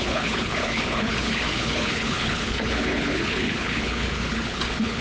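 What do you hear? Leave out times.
Stuffing mixture with cream cheese sizzling steadily in a skillet over a gas burner, stirred with a wooden spoon, with soft scrapes and taps of the spoon against the pan.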